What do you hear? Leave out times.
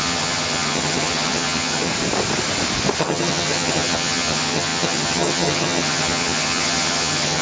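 A rocky river waterfall in spate, its white water rushing steadily.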